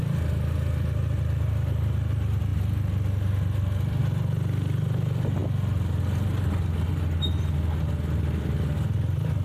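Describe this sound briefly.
Honda motorcycle engine of a tricycle, heard from inside its sidecar, running loud and steady as it rides along.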